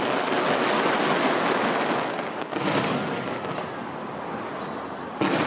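Dense, continuous crackling and popping of many fireworks fired at once from the sides of a skyscraper, heard from close below. It rises in fresh surges about three seconds in and again near the end.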